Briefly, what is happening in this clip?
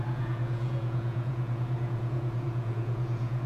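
Steady low mechanical hum with a fast, even pulsing.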